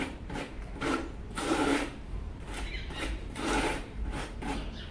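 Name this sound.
mortar scraping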